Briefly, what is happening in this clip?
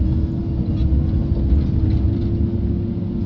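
Tigercat tracked feller buncher running steadily, heard from inside its cab: a heavy low engine rumble with a steady whine held at one pitch, and a few faint knocks.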